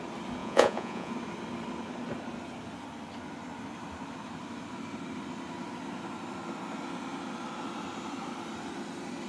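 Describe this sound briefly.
Wyze robot vacuum running steadily with a constant hum.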